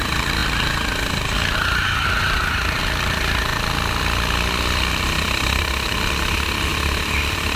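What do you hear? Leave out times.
Go-kart engine heard from on board, running steadily at racing speed as a loud, constant low drone.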